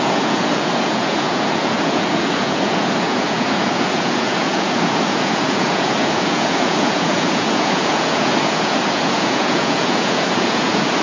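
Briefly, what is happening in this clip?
Ocean surf.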